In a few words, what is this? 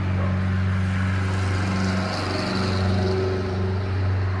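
traffic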